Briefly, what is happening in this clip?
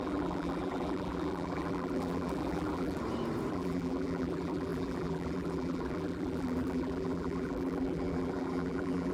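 A steady motor drone with several held tones.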